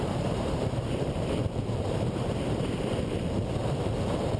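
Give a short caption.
Subaru Impreza 2.5i's 2.5-litre flat-four engine running, buried in a steady loud rush of wind and road noise.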